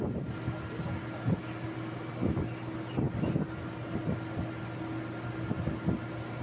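Drilling rig machinery running with a steady hum, broken by irregular short knocks about a dozen times.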